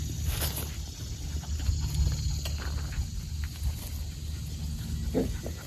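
Welsh Terrier puppies grunting and snuffling as they chew and mouth bare toes, with one short, higher-pitched puppy sound a little after five seconds in, over a steady low rumble.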